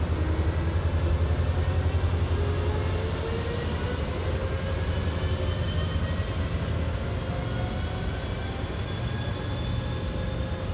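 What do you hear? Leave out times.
Siemens SC-44 Charger diesel-electric locomotive pushing a passenger train away from the station.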